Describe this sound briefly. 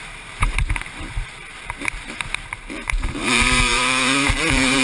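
1996 Honda CR250's single-cylinder two-stroke engine being ridden hard on a dirt track, revving up and falling back repeatedly.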